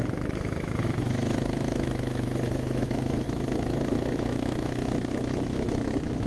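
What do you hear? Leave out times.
ATV engine running while being ridden over rough dirt and grass, holding a fairly steady speed with small changes in engine pitch.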